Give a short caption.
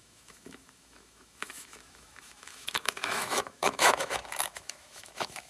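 Zipper on a small pouch being pulled open.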